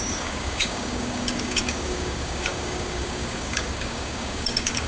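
Scattered, irregular light metallic clicks of a wrench and the steel halves of an anhydrous ammonia breakaway coupling being handled as its locking bolt is tightened, over a steady low background rumble.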